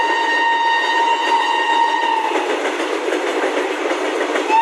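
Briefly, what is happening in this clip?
Two long blasts of a WAP5 electric locomotive's horn as it approaches the crossing.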